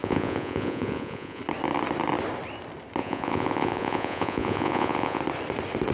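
Aerial fireworks going off: rapid crackling and popping in dense clusters, a short burst early, another around one and a half seconds in, and a long continuous run of crackles from about two and a half seconds in.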